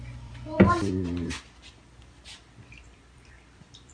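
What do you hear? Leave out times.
A person's voice.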